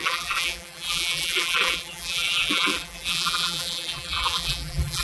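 Dry rice stubble and straw rustling and crackling in a series of short bursts, with a few sharp snaps, as hands work through it. A low rumble comes in near the end.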